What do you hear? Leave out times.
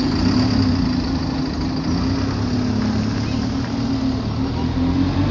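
Single-decker bus engine running steadily, mixed with street traffic.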